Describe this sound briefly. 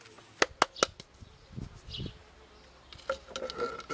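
Hand work at the threaded end of a car's inner steering tie rod.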